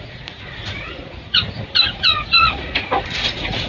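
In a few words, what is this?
chicken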